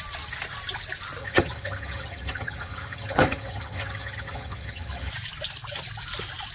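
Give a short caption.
Shovel and hoe working loose garden soil: scraping and dull scoops.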